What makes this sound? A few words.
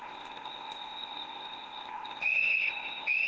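night bird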